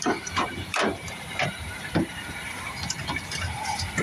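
A string of sharp clicks and knocks from hoses, hose clamps and air-intake parts being handled in a car's engine bay. The loudest comes about a second in, and the sounds thin out to faint ticks after about two seconds.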